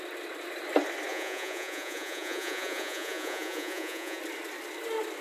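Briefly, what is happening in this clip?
A vehicle engine running steadily.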